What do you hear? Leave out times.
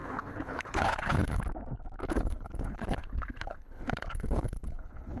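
Steady background noise of a kayak sitting on pool water.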